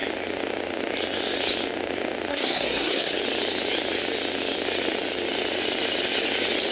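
Lego Technic motorised car's electric motor and plastic gear train running, a faint steady rattling whir that gets a little louder about two and a half seconds in.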